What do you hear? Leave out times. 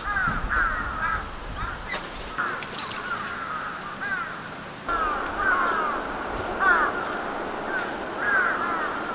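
Birds calling over and over in short, curving calls.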